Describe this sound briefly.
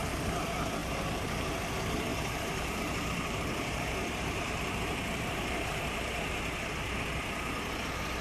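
MAN TGA 32.400 tipper truck's diesel engine idling steadily, under a steady hiss.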